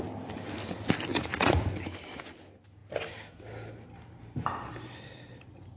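A subwoofer being unpacked from its cardboard box and styrofoam packing, with cardboard and styrofoam scraping and rustling as they are handled, and several sharp knocks.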